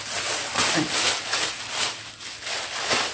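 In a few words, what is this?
rustling packaging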